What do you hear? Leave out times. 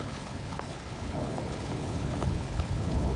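Rain falling.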